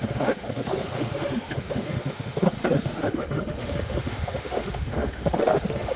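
Busy diner background: a steady murmur of indistinct voices, with a couple of brief sharper clinks or knocks.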